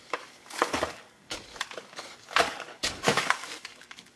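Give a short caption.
A small steel hand tool scraping and chipping through packed casting sand around a freshly poured cast iron cylinder head, with irregular scrapes and metallic clinks, some ringing briefly, as the tool strikes the iron.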